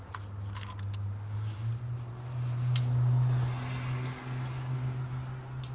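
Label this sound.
motor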